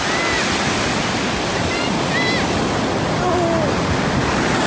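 Steady wash of ocean surf breaking on a sandy beach, with a few faint short high cries over it.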